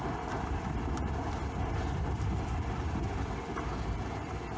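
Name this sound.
steam locomotive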